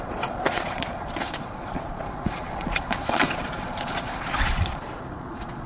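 A few short, sharp knocks over a quiet outdoor background. The loudest come as a close pair about three seconds in.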